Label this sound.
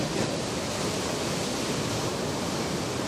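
ocean surf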